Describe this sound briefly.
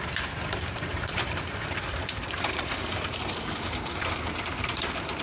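Small hailstones and rain falling on a wooden deck and the plastic lid of a deck box: a steady hiss of rain with scattered sharp ticks of hail striking.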